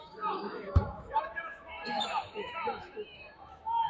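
A basketball bouncing on a hardwood gym floor, with one loud thump about a second in.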